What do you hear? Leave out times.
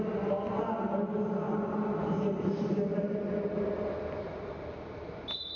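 Futsal play on a wooden sports-hall floor, echoing in the hall.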